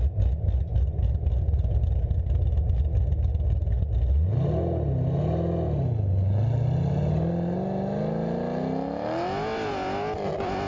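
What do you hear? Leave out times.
Exhaust of a 2015 Camaro Z28's 7.0-litre V8 with an aftermarket cam, heard close at the rear bumper.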